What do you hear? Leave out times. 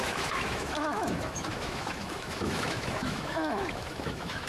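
Harbour ambience: a steady wash of water lapping around small moored fishing boats, with many small knocks and clicks.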